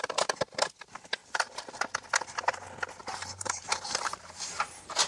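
Plastic wire-retaining clips being popped loose from a car's inner fender liner: an irregular run of sharp clicks and snaps, the loudest about a second in and near the end.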